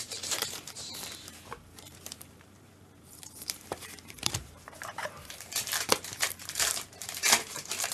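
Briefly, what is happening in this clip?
Foil trading-card pack wrapper crinkling and tearing open, with the cards being shuffled and handled, in short irregular spells with quieter gaps.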